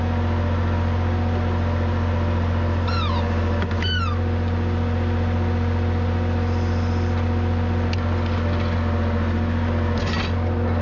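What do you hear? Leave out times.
Massey Ferguson MF30E tractor's Perkins diesel engine running steadily at a fixed speed while it powers the backhoe.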